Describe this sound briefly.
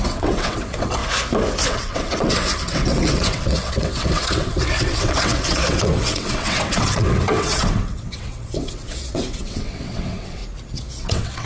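Hands handling car wiper blades and their packaging on a windshield.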